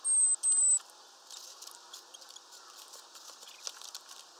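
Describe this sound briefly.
Small songbirds at a peanut feeder: many light scattered taps and clicks from pecking and feet on the perches.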